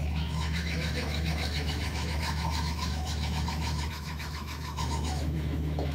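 Manual toothbrush scrubbing teeth: a faint, quick back-and-forth brushing sound that eases off briefly about four and a half seconds in.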